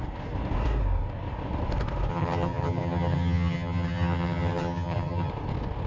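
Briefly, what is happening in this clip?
Motorcycle riding along a dirt track: the engine runs steadily under a loud, uneven rumble of wind on the microphone.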